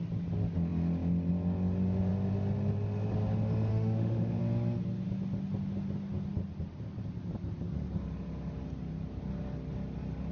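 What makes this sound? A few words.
tuk-tuk engine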